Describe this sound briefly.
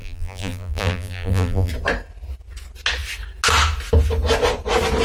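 Hard plastic parts of a Stihl MS 170/180 chainsaw's rear handle being handled and pressed together as the trigger cover is fitted: an irregular string of clicks, knocks and rubbing.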